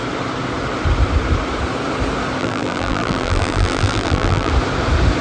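Vegetables cooking gently in oil in a kadai: drumstick pieces, onion and turmeric. It makes a steady, quiet noise with low rumbles and a faint steady hum.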